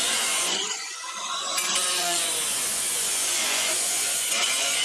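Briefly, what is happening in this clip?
Handheld cutoff wheel grinding through the sheet-steel rear quarter panel of a 1957 Chevy 210, throwing sparks. The cut is broken by a few brief dips.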